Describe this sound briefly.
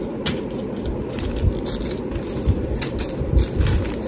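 Crinkly packaging handled in irregular bursts of crinkling and rustling, with a few sharp light clicks, over a steady low background hum.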